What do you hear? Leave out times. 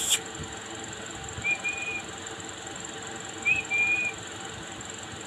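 Pet parrots beak to beak in a cage giving soft high chirps: two short ones.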